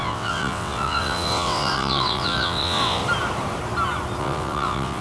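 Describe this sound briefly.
A flock of birds calling continuously and faintly: many short overlapping calls.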